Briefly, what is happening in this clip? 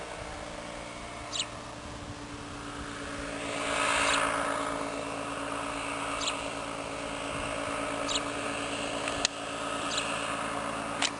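Motorized hang glider's engine and propeller droning steadily overhead.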